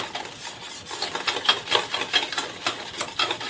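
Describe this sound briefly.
Metal balloon whisk beating thick, cooled crème anglaise in a stainless steel saucepan, making rapid, rhythmic clicks against the pan. This is the custard being loosened smooth before whipped cream is folded in to make crème diplomate.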